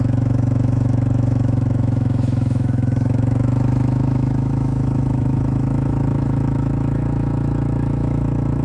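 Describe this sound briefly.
Engine of the vehicle towing a snow tube, running steadily under a light load.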